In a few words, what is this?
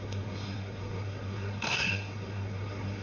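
spoon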